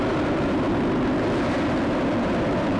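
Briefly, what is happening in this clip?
Avro Vulcan XH558's four Rolls-Royce Olympus turbojets, a very loud, steady jet roar as the delta-wing bomber flies past low and pulls up into a steep climb.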